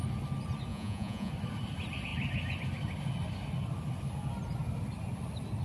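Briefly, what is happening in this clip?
Wind buffeting the microphone: a steady, gusting low rumble.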